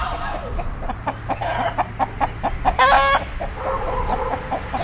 Osek u Teplic, Česká republika - nadražní zuková krajina
domy u dolního nádraží s drůbeží